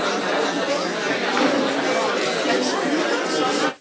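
Chatter of many people talking at once in a large meeting room, a steady hubbub of overlapping conversations that cuts off suddenly near the end.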